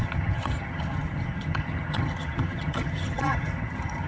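A child hopping in flip-flops on a concrete sidewalk: a handful of sharp, irregular slaps, the loudest about three seconds in. A low steady rumble runs underneath.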